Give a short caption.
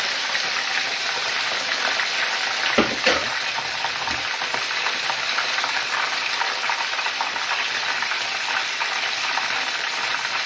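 Whole floured fish frying in hot oil in a pan: steady sizzling.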